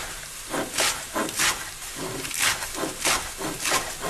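A kitchen knife knocking on a wooden cutting board as finely chopped fenugreek and cilantro are chopped and gathered: about six short, sharp knocks at an uneven, unhurried pace.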